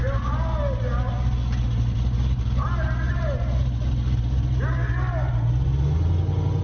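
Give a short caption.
Engine of a big-wheeled 1970s Chevrolet convertible donk idling at the drag-strip start line.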